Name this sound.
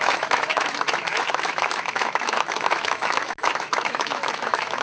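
applause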